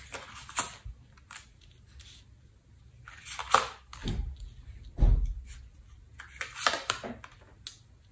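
Tarot cards being drawn from a deck and laid down on a table: a string of soft card slides, swishes and light taps, with a dull thump about five seconds in.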